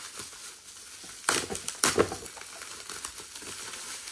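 Black plastic parcel wrapping being torn and crinkled by hand, with two louder rips about a second and a half and two seconds in.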